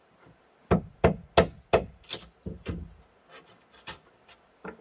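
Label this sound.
chopping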